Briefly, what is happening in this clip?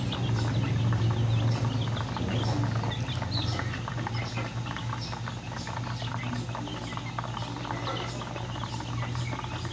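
Young chickens peeping and chirping continuously, over a steady low hum.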